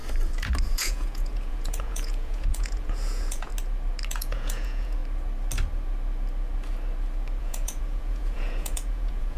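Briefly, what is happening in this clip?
Irregular clicks of a computer keyboard and mouse.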